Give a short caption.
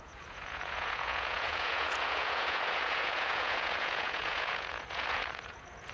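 Distant fireworks crackling.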